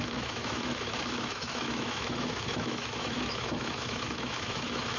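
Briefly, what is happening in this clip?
Hand-cranked Cabbage-kun commercial cabbage slicer shredding a whole cabbage.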